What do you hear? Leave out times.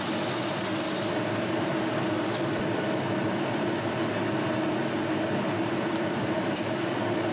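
Whole sea bass sizzling steadily in oil in an iron wok, pan-frying over medium heat, with a steady hum underneath.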